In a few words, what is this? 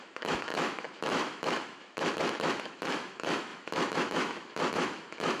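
fireworks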